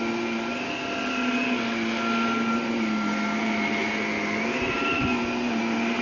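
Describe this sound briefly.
Upright vacuum cleaner running steadily while pushed back and forth over carpet, its motor whine wavering slightly in pitch as it goes.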